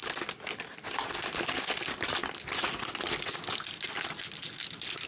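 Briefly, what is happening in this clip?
Close-up ASMR crinkling of plastic wrappers and packaging, mixed with rapid crisp clicking and tapping of small cosmetic items.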